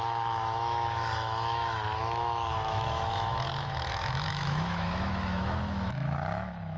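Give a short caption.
ATV engine running at a steady speed.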